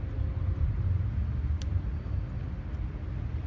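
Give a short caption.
Steady low rumble of outdoor background noise.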